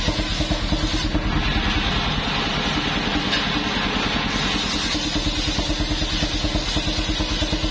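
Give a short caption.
Engine of a homemade truck-mounted circular sawmill running steadily with a fast, even beat, driving the large circular saw blade as planks are fed through it; the higher hiss shifts a few times as the boards pass through.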